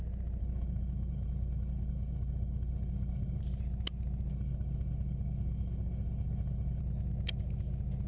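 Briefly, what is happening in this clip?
Sportfishing boat's engine running with a steady low drone, heard through the housing of a GoPro mounted on a fishing rod.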